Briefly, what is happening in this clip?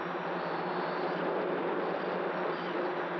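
Brushless motors and propellers of an F550 hexacopter buzzing steadily in flight, heard from a camera mounted on the frame close to the props.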